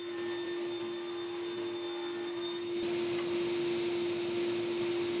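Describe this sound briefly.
Wooden strips and an end-grain board being handled on a workbench: scattered knocks and rubbing of wood on wood.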